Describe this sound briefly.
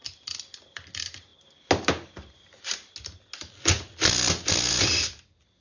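Ratchet clicking and metal knocks on a locking hub's cover.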